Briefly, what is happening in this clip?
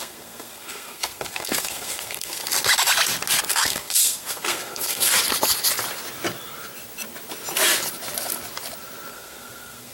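Handling noise.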